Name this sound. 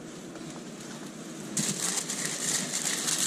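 rustling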